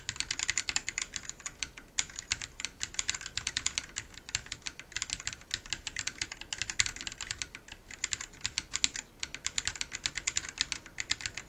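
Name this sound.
mechanical keyboard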